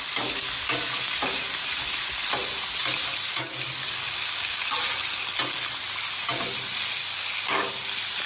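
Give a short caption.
Sausage and bacon sizzling on a Blackstone griddle's flat steel top.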